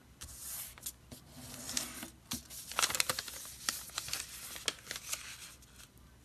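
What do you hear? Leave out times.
A sheet of origami paper, brown on one side and white on the other, being folded and creased by hand. It gives an irregular rustling and crinkling, with short crisp scrapes as the folds are pressed flat.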